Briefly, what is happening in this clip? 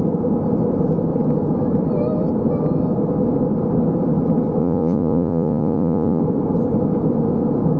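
Steady in-flight cabin drone of an Airbus A320-232, its IAE V2500 turbofans and the rush of air along the fuselage heard from a window seat over the wing. A few faint steady tones sit within the drone.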